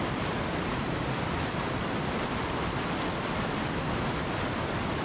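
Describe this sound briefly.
Loud, steady rush of white-water rapids and small cascades pouring between boulders in a rainforest creek.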